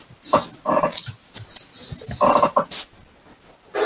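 A dog whining faintly in a few short bursts, the loudest about two seconds in, picked up through a video-call microphone.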